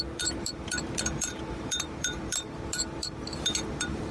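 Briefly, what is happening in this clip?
A metal spoon clinking and scraping against a clear plastic food container, many quick sharp taps coming in runs, over a steady low hum.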